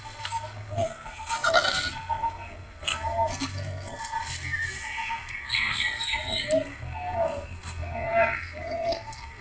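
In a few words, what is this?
goat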